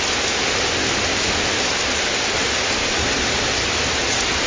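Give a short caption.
Heavy thunderstorm rain falling steadily, an even hiss.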